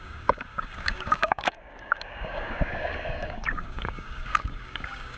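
Sea water sloshing and splashing around a GoPro held at the surface by a swimmer treading water. Small waves wash over the camera with sharp clicks and gurgles, and a longer wash comes about one and a half seconds in.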